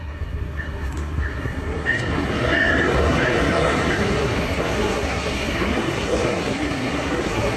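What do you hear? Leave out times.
Brightline passenger train, a Siemens Charger diesel-electric locomotive with its coaches, approaching and passing at speed.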